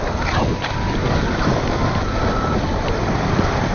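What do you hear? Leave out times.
Wind rushing over an action camera's microphone during a fast downhill run, mixed with the hiss and scrape of edges carving across packed, groomed snow.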